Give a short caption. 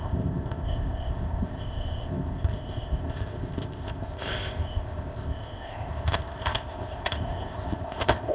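Wind buffeting the microphone on an open court, a steady low rumble.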